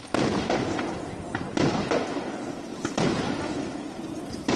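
Fireworks display: aerial shells bursting in a series of sharp bangs about a second apart, each trailing off in an echoing rumble.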